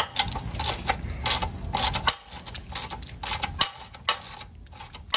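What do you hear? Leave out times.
Socket ratchet clicking in quick runs as a rusty bolt at the rear axle of a 1968 Honda CT90 is turned out.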